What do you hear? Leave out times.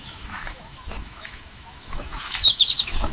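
Small songbirds chirping and whistling in short calls.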